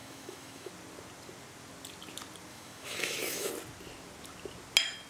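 Eating soft pea-starch jelly from a spoon: a slurp of a spoonful about two and a half seconds in, with soft chewing, then a metal spoon clinks once with a short ring against the bowl near the end.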